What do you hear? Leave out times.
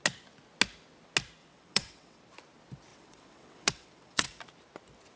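Puma White Hunter fixed-blade knife chopping into a wooden stick held upright on a stump.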